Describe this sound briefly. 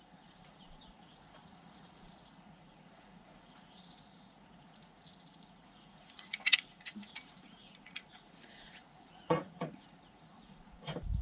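Hand tube cutter being worked on a pipe.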